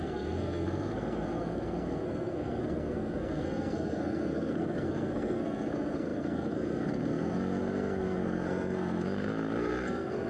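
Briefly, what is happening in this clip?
Road traffic: a constant rumble of car and motorcycle engines.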